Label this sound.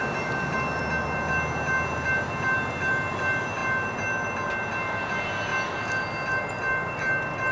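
crossing bell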